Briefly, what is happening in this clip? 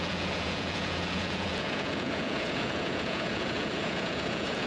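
Steady engine running noise.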